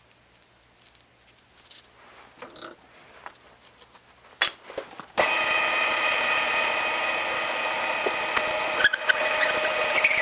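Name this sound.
drill press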